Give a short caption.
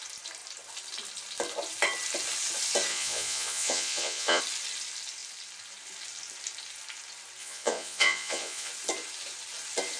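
Garlic and sliced onions sizzling in hot oil in a large metal wok, stirred with a ladle that scrapes and knocks irregularly against the pan.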